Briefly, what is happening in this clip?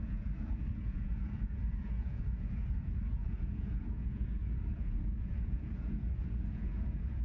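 Gas burner of a regenerative aluminium melting furnace firing into the furnace chamber: a loud, steady, low rumble of the flame.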